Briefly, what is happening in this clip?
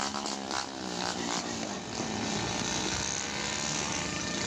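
A small engine running.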